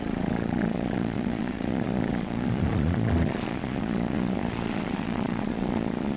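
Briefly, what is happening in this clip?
A kitten purring steadily and faintly while being petted, a low, even purr.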